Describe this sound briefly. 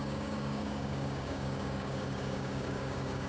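Diesel engine of a Link-Belt crane running steadily while it works a hanging pile.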